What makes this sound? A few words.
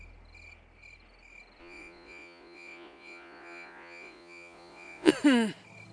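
cricket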